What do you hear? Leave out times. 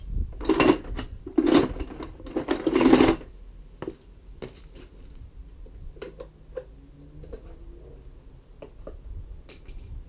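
Metal clanks and knocks of a wheel brace working on a van's wheel nuts to crack them loose.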